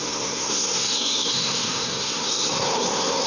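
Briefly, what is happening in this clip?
Lamb medallions sizzling in coconut oil in a small frying pan on a canister gas stove, the hiss surging as the meat is turned.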